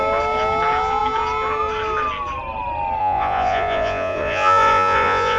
Anti-abortion protestors in a sound battle with the Sirens.